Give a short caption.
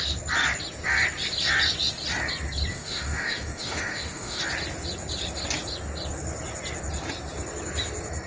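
Birds chirping and calling over a steady, high insect buzz.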